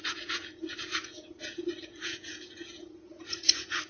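Pen writing on paper: a run of short, faint scratching strokes as a word is written out by hand, with a brief pause about three seconds in.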